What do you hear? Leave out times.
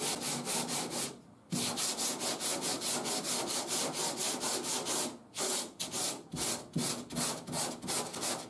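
Hand block-sanding of hardened body filler with coarse 40-grit paper on a sanding board.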